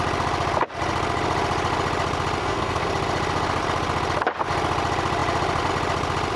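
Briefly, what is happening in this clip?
The portable bandsaw mill's gasoline engine idling steadily while no cut is being made.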